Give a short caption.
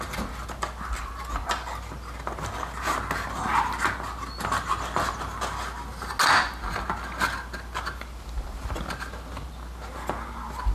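Light handling noises of a wooden and cardboard game kit being fitted together: scattered small taps and clicks.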